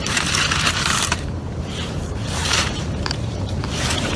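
Knife scraping and peeling at a charred, burnt crust on fire-cooked food, giving irregular dry crackles and crinkling scrapes.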